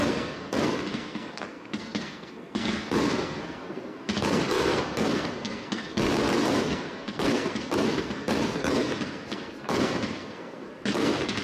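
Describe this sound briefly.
A 100-shot, 30 mm straight-up consumer fireworks cake firing in rapid succession.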